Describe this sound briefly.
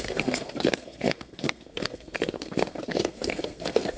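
Footsteps of a large group walking briskly on a paved street: a dense, irregular stream of many shoe strikes.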